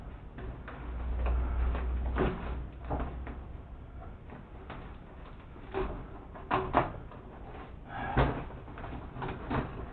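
Rustling and crinkling of a woven plastic feed sack, with scattered clicks and taps, as it is fastened with wire around the outlet of a feed mill that is not running. The handling noises come in irregular bunches, busiest in the second half.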